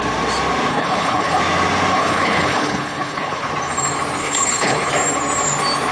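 Garbage truck's diesel engine running as the truck drives slowly down the street, with a sharp click about four and a half seconds in.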